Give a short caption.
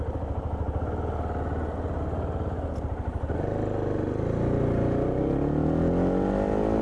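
Motorcycle engine under way.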